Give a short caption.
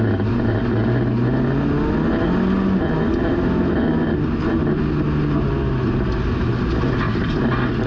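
Junior banger's engine heard from inside its stripped-out, caged cockpit, revving up and down as the car races on a shale oval, with noise from the tyres and body and a few short knocks and rattles.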